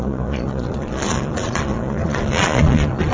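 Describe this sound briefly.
Plastic bag of socks crinkling and rustling in scattered bursts as a cat bites and kicks at it.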